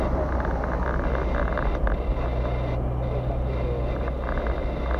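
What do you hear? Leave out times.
Steady low drone of a car's engine and tyres on the road, heard from inside the cabin while driving.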